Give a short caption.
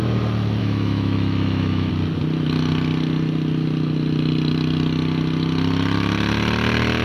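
Motorcycle engine at track speed, recorded on board with wind rush.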